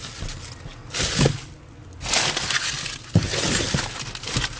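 Rustling and clattering handling noises: several bursts of scraping and shuffling with a few sharp clicks and clinks, as objects are moved about and rummaged through.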